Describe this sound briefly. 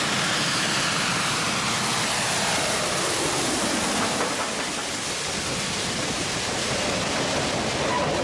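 A 2-8-0 Consolidation steam locomotive working hard.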